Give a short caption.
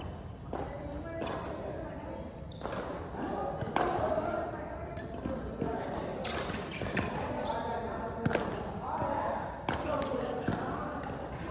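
Badminton rackets hitting a shuttlecock in a rally, with footsteps on a wooden sports floor.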